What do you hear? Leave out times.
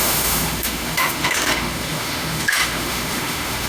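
Stew bubbling in aluminium pots over gas burners, a steady simmer with a low burner hum.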